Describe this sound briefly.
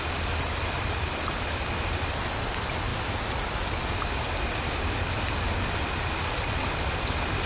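Steady rain falling.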